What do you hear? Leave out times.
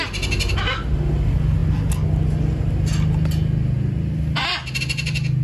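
Parrot chicks giving short, raspy begging calls in brief bouts while being hand-fed formula by syringe, over a steady low hum.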